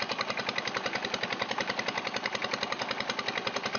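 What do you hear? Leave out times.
Rice mill machinery running with a fast, even, steady clatter.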